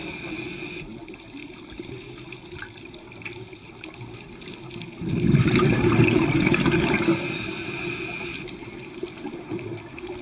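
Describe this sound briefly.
Scuba breathing underwater through a regulator.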